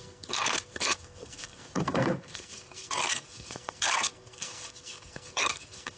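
A small hand tool scraping and cutting at the end of a PVC pipe in about seven short, uneven strokes.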